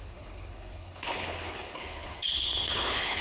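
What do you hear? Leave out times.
Badminton rackets striking the shuttlecock during a doubles rally: sharp hits that ring on in the hall.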